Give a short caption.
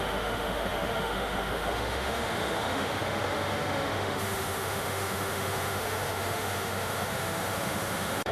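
Antique cable-operated power shovel's diesel engine running loud under load while the machine digs, its tone shifting a few times as the levers are worked.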